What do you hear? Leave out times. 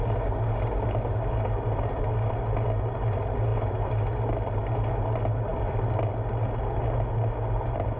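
Bicycle rolling on asphalt, heard through a handlebar-mounted GoPro Hero 4: a steady, loud noise of tyre and road vibration carried up through the handlebar mount.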